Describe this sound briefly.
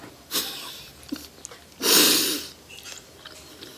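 Close-up mouth sounds of a person eating pasta with sausage and chicken: chewing and lip smacks.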